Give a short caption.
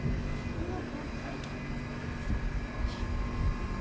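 Outdoor street ambience with people's voices in the background.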